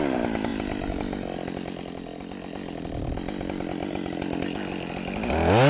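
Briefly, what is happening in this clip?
Two-stroke Husqvarna chainsaw cutting into the trunk.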